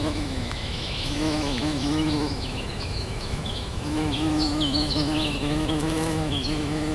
Insects in forest making noises
insects making noises when flying to flowers and doing insect things
bee, bees, bug, buzz, buzzing, field-recording, fly, flying, forest, insect, insects, nature, swarm, wasp